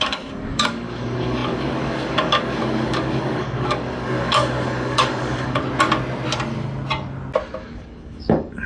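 Small metal clicks and clinks of nuts, bolts and a combination wrench as the side-pipe flange bolts are threaded on and tightened, irregular throughout, with a few louder clanks near the end. A steady low hum runs underneath and stops about seven and a half seconds in.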